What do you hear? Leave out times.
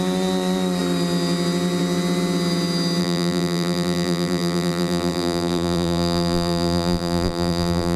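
Quadcopter's electric motors and propellers whining in flight, a steady buzz whose pitch dips and climbs several times with throttle changes. Air rushes over the onboard camera in stretches.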